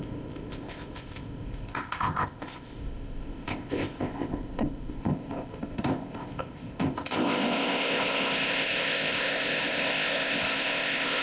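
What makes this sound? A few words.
electric ratchet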